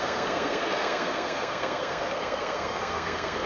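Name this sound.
freight train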